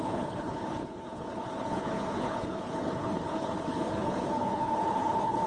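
Cashew inspection conveyor belts running: a steady mechanical noise with a constant high whine that grows a little louder about four and a half seconds in.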